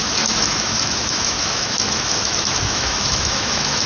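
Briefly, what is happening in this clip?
Steady rain falling into a shallow sheet of standing water on a flat concrete surface, heard close to the water: an even hiss dotted with many small, sharp splashes of single drops.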